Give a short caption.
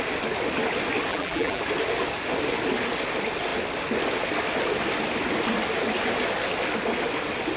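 River water flowing steadily, a continuous rush and ripple of the current.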